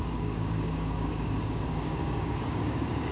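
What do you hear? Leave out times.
Diesel locomotive hauling a passenger train into the station, its engine running with a steady low drone that grows louder as it comes alongside.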